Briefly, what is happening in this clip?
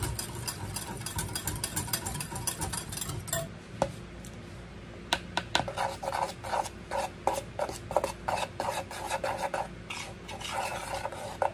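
Wire whisk beating batter in a glass mixing bowl, the wires scraping and clicking against the glass.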